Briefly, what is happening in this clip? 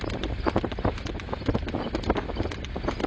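Hooves of a horse pulling a two-wheeled racing cart, clip-clopping rapidly on an asphalt road as a quick, continuous run of sharp clacks over a steady low rumble.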